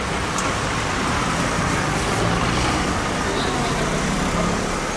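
Steady street ambience: a constant low rumble of traffic.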